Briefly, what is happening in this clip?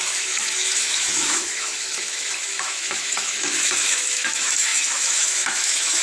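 Carrot sticks sizzling in sauce in a hot non-stick frying pan, a steady hiss, while a wooden spatula stirs them and scrapes and taps against the pan with irregular clicks.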